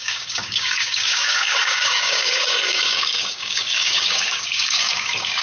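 Water poured from a glass measuring cup into a pot over potatoes and eggs: a steady splashing pour that tapers off near the end.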